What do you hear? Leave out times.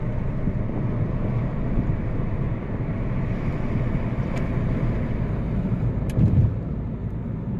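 Car driving, heard from inside the cabin: a steady low hum of engine and road noise, with three louder thumps along the way.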